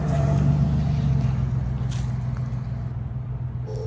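Steady low rumble of a motor vehicle engine running, with a brief click about two seconds in.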